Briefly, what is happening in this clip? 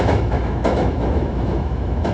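Hankyu 1300 series electric train running, heard from inside the car: a steady rumble with the wheels clicking over rail joints.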